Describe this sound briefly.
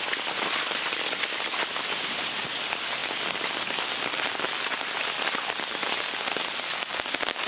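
Heavy rain pouring down steadily, a dense, even patter of drops hitting surfaces.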